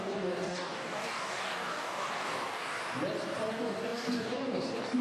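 Electric 1/10-scale 2WD modified RC buggies running on an indoor carpet track, their motors and tyres making a continuous hiss-like whir. An announcer's voice carries over it, indistinct and echoing in the hall.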